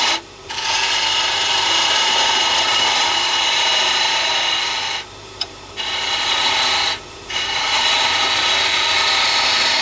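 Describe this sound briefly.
A wood lathe spinning a wooden handle blank while a hand-held turning tool cuts it. Long stretches of steady scraping hiss from the cut are broken by short gaps where the tool eases off, over the low hum of the lathe motor.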